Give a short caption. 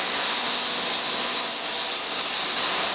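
1998 Intorex RM-115 automatic six-station woodturning copy lathe running, its cutters shaving wood blanks on the spinning spindles, over the steady rush of its dust extraction. A continuous loud noise with a faint hum underneath.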